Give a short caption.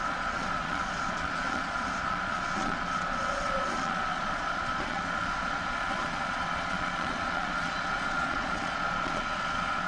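A JR Central 311 series electric train running at steady speed on the rails, with a steady whine that neither rises nor falls over its running noise.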